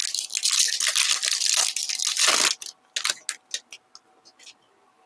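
Baseball card pack wrapper being torn open and crinkled, a dense rough tearing and crackling for about three and a half seconds, followed by a few light clicks as the cards are pulled out and handled.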